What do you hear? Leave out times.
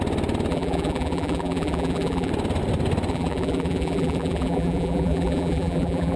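Go-kart engine running hard at race speed, heard from on board the kart, loud and steady, with its note drifting up and down as the throttle changes through the corners.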